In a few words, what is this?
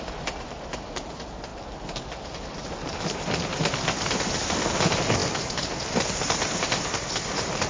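bird wings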